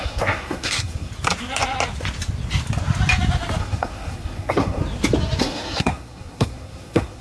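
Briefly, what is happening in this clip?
Coarse salt scraped and shovelled out of a metal wok with a plastic scoop in rasping sweeps.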